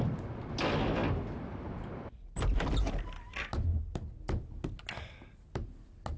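Door sounds: a door swinging shut about a second in, then a heavy thump about two and a half seconds in followed by a string of short clicks and knocks.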